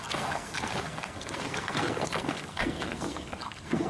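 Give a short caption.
Elephants drinking in a shallow stream: water sloshing and splashing as trunks dip into it, with an irregular run of sharp splashes and drips.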